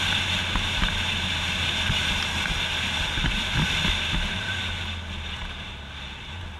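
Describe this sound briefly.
Motorcycle running at road speed with heavy wind and road noise.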